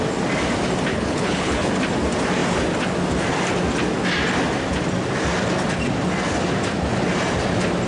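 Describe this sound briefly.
Huatai HT1500P automatic die cutting and stripping machine running: a loud, steady mechanical clatter with a regular beat of clacks and a low hum underneath as it feeds, cuts and strips sheets of board.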